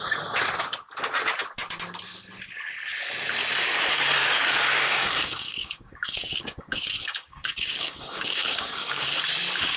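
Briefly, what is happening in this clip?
Stick welding arc crackling and sizzling as a rod welds over holes in a truck's steel axle housing.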